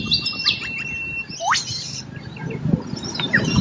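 Noisy miners calling: a held high whistle-like note, then a quick call sweeping steeply up in pitch, among scattered short chirps.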